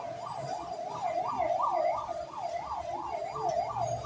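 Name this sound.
siren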